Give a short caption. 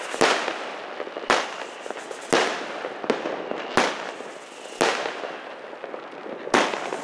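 Weco Stormy Flash firework going off.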